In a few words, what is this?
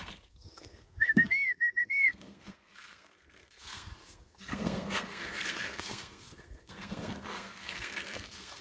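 bird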